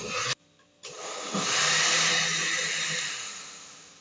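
Countertop blender running, liquefying pineapple, cucumber, lime juice, sugar and water. It cuts off about half a second in, starts again a moment later, then fades away toward the end.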